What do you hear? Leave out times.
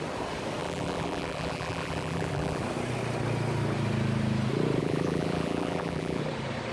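Twin-engine jet airliner on final approach passing low overhead.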